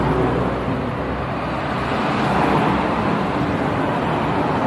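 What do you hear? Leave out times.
Road traffic: motor vehicles passing with a low engine hum.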